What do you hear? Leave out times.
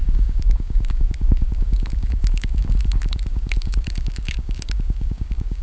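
Wind rumbling on the camera microphone in a blizzard, with dense rapid crackling and scraping noises over it.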